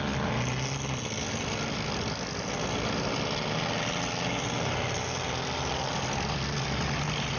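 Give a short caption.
Several old racing tractors' diesel engines running together as they drive along the course, the engine note rising and falling as they accelerate and ease off.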